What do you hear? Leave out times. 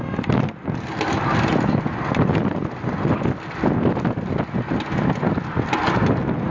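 A bicycle in motion on a concrete road: wind buffeting the microphone over the rolling tyre noise, with frequent short knocks and rattles from the bike jolting over bumps.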